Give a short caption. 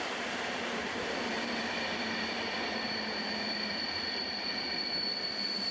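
Passenger train of EP09 electric locomotive and Intercity coaches running in and braking.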